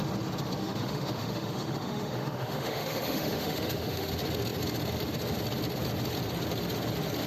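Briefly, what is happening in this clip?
Automatic car wash heard from inside the car cabin: a loud, steady rush of water jets spraying the windshield over the running wash machinery.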